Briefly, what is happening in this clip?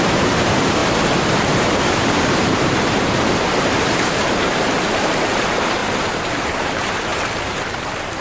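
Ocean surf: heavy waves breaking in a continuous rushing wash.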